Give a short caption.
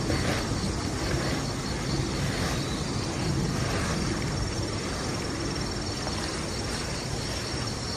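Insects shrilling steadily.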